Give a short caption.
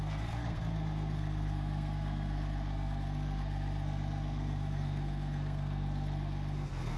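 1948 Bedford truck's six-cylinder engine running, its revs dipping and rising a few times. It is running rich, drinking a lot of fuel by the owner's account.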